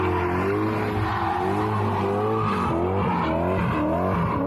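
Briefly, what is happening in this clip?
BMW E34 engine revved hard while the car spins donuts.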